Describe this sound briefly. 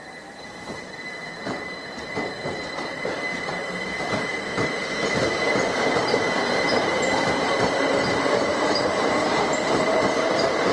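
Multiple-unit passenger train running past on the rails.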